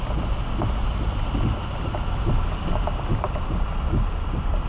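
Rain drumming on a car, heard from inside the cabin: irregular sharp taps of drops on the roof and windshield over a steady low rumble of the car and wet road.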